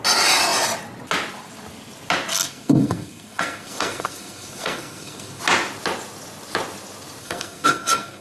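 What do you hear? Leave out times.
Chef's knife chopping vegetables on a plastic cutting board: separate cuts.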